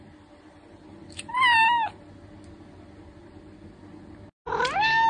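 Two domestic cats meowing, one call each: a short, wavering meow about one and a half seconds in, then after a brief break a longer meow that rises and holds its pitch.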